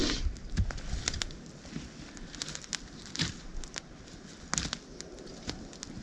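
Small campfire of dry twigs and brush crackling with frequent irregular sharp pops, mixed with the rustle and snap of sticks being pushed into it.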